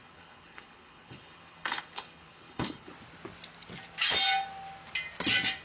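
Metal objects being knocked and shifted against each other: a string of clinks and clanks that grows louder, with a loud ringing clang about four seconds in and another sharp clank soon after.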